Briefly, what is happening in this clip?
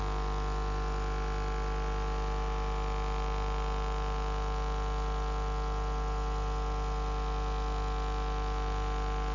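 Steady electrical mains hum, a low buzz with many overtones and a faint hiss underneath, unchanging throughout.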